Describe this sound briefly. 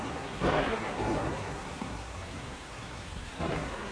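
Thunderstorm.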